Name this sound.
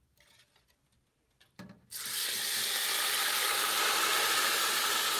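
frying food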